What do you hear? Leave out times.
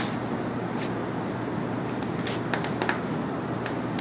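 Molten aluminium being poured into a sand mold with a foam pattern: a steady hiss broken by a few sharp pops and crackles as the foam burns off.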